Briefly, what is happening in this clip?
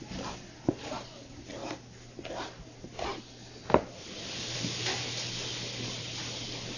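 Metal bench scraper chopping through soft dough and knocking on a floured work table, in a run of separate sharp taps.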